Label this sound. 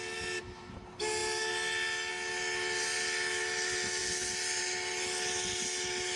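steam whistle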